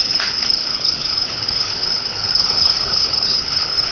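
Crickets chirring steadily at a high pitch, with a single faint click about half a second in.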